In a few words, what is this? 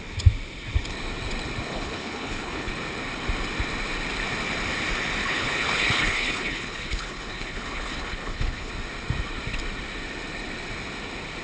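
surf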